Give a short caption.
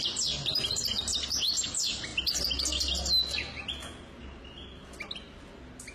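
European goldfinch singing.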